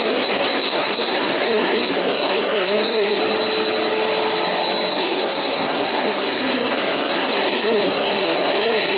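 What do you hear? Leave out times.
Upright bagless vacuum cleaner running over carpet: a steady motor hum with a constant high whine.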